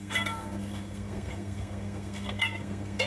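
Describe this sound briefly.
Metal tools and fittings clinking and knocking irregularly through the first two-thirds, over a steady low hum.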